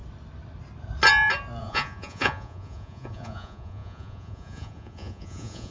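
Metal-on-metal clinks: one bright ringing clink about half a second in, then two lighter taps, over a low steady hum.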